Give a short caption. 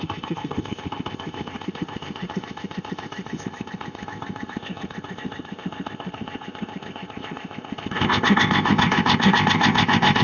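Single-cylinder diesel engine of a Quick G1000 walking hand tractor running steadily while working in deep paddy mud, an even rapid chugging.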